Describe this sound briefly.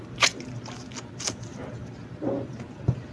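Close-up mouth sounds of biting and chewing a Fudgee Barr snack cake, with small wet clicks scattered throughout.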